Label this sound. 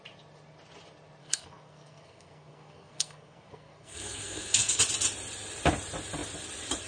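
kitchen sink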